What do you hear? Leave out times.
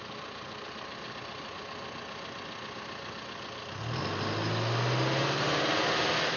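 John Deere 310K backhoe loader's diesel engine idling faintly.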